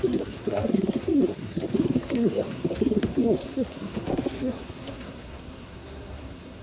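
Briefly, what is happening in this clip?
Lahore pigeon cock cooing over and over in a courtship display to a hen.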